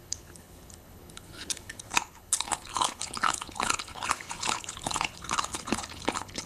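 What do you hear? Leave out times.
Close-miked crunching and wet chewing of raw seafood sashimi, raw gizzard shad and raw abalone, with many sharp, irregular crunches.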